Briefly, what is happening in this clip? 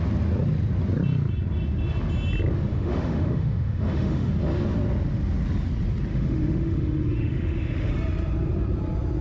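A procession of large cruiser and touring motorcycles rides past at low speed, their engines rumbling together steadily.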